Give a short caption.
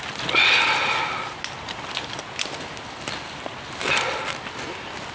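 Irregular sharp snaps and crackles of dry twigs being broken and burning in a small kindling fire.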